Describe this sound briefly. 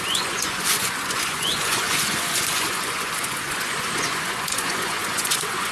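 Steady outdoor hiss with a few light clicks and taps of split bamboo sticks being handled.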